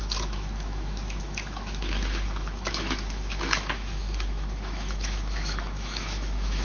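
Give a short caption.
A person chewing and biting pizza crust close to the microphone, with irregular crunchy clicks, over a steady low hum.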